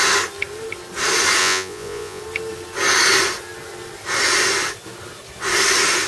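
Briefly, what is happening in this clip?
Person inflating an Intex air bed by mouth at its valve.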